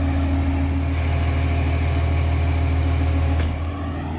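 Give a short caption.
Diesel engine of a Peterbilt 348 rear-loader garbage truck running steadily at raised revs while the Heil hydraulic packer cycles, with a few metal clunks from the hopper.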